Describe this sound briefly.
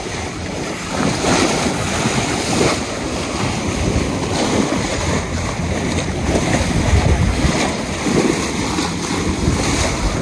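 Wind buffeting the microphone over the rush and splash of sea water along the hull of a moving boat at sea, surging unevenly.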